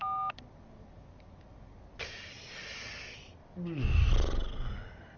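A single phone keypad tone beeps briefly. A man lets out a long breathy exhale, then a loud, low, rough groan that falls in pitch.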